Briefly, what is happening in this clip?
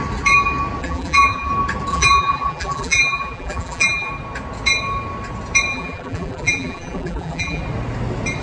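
Amtrak Keystone Service train departing, its coaches rolling past with a low rumble.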